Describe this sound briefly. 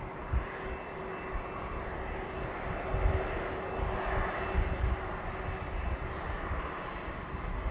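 Jet engine roar from a Boeing 777F freighter's two GE90 turbofans at takeoff thrust, steady and loud, as it rolls down the runway and lifts off into the climb. An uneven low rumble runs underneath, and a thin high whine sits over the roar.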